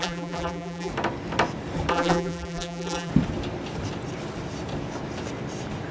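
Light knocks, rubbing and rustling as a cat bats and grabs at a hand through a wire cage panel, the mesh and the wooden shelf rattling; the loudest clatter comes about two seconds in.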